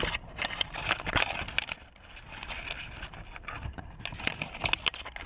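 Leaves and small twigs rustling and scraping close against the microphone in irregular crackles and clicks, easing off around the middle and stopping shortly before the end.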